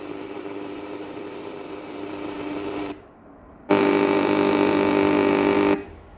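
Victor RC-QW10 portable CD radio on the AM (medium-wave) band, tuned off-station: static hiss with a few steady whistle tones, a brief dip about three seconds in, then a loud steady buzz for the last two seconds.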